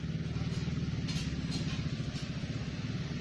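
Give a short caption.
An engine running steadily with a low, throbbing drone and a few faint clicks.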